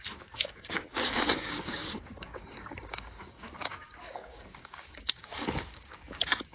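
Close-up eating of noodles and pig's trotter: wet, clicking chewing throughout, with a loud slurp of noodles about half a second in and another just before the end.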